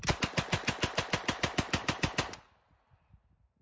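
M3 "grease gun" .45-calibre submachine gun firing one full-auto burst of evenly spaced shots at its slow rate of fire, about eight rounds a second for a little over two seconds. The shots echo briefly after the burst stops.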